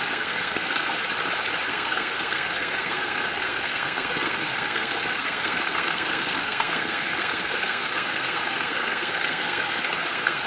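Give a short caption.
Small spring-fed trickle of water falling over a mossy rock ledge and splashing into a shallow, stony pool: a steady babble with no breaks.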